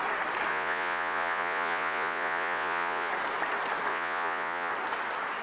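Audience applauding: a steady, sustained round of clapping that holds at full strength.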